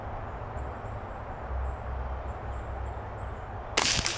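A single shot from a Ruger 10/22 semi-automatic rifle firing CCI Standard Velocity subsonic .22 LR ammunition: one sharp crack about four seconds in, with a short ringing tail. Faint high chirps sound in the background before it.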